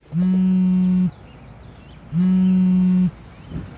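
Mobile phone buzzing on vibrate against a hard surface: two steady buzzes, each about a second long, a second apart.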